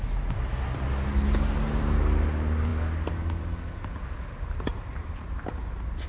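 A motor vehicle passes, its engine and tyre noise swelling and fading over a low rumble about one and a half to two and a half seconds in. A few sharp tennis-ball impacts are heard, the last and loudest a serve struck near the end.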